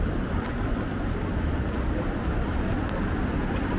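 Street ambience: a steady low rumble of passing traffic, with a few faint ticks.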